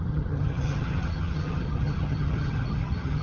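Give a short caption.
Boat's engines running steadily with a low drone, under a hiss of wind and water. Scattered short clicks and knocks come from gear in the cockpit.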